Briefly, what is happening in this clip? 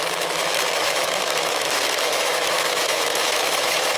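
Electric motors and propellers of an FPV drone heard close through its onboard camera's microphone.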